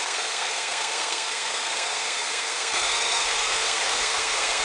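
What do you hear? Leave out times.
Corded electric drill running at speed, spinning a wooden chopstick hard against a wooden block so that the wood grinds and rubs in a steady, loud noise as it is friction-drilled for fire.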